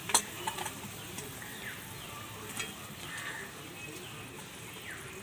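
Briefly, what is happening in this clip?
Fish curry boiling gently in a wok as hilsa pieces are added from a steel bowl.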